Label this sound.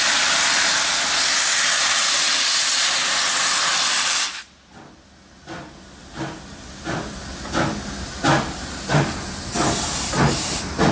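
steam locomotive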